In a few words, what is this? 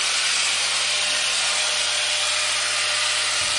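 angle grinder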